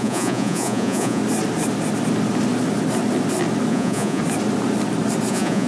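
Pencil scratching on paper in a series of faint strokes as lines are drawn.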